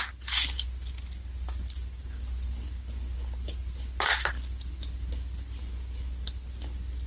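Crumpled ice cream cone wrappers crinkling as they are gathered up and lifted by hand, in a few short bursts, the loudest about four seconds in.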